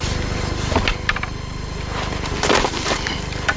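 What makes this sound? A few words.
knocks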